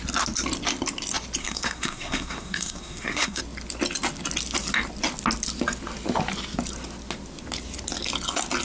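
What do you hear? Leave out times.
Close-miked chewing of spicy marinated crab (yangnyeom-gejang), crunching through the crab shell. Irregular crisp crunches and mouth clicks come throughout.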